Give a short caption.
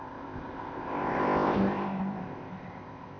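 A motor vehicle passing by.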